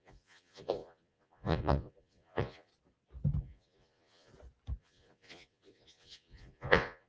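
Nylon cam-buckle straps being pulled through their metal buckles and cinched down around a wooden plant press: a series of separate rubs, scrapes and knocks, the sharpest about six and a half seconds in.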